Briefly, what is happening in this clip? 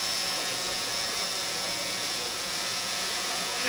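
Steady background noise of a crowded hall with faint voices.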